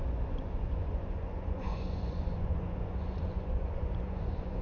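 A steady low rumble with a faint droning hum under it, and a short breathy hiss about two seconds in.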